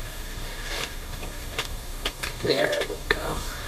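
Light handling sounds of small craft items on a mat: a few sharp little clicks and a brief rustle, with a soft murmured word a little under three seconds in.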